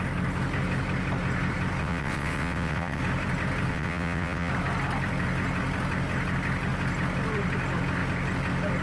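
Military HMMWV's V8 diesel engine idling steadily, a low even drone.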